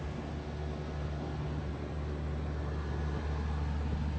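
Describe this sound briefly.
Vintage 1980 Lennox HS9 central air conditioner outdoor unit running: a steady low hum from the compressor under the rushing air of the condenser fan. The sound grows slightly louder in the later part.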